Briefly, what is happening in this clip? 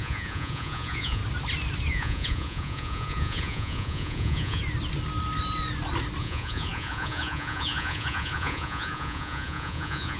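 Bushveld birdsong: many small birds chirping and calling over a steady outdoor background.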